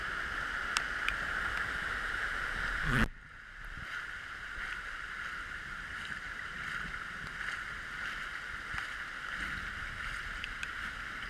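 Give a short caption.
Steady rush of muddy floodwater running through a village street.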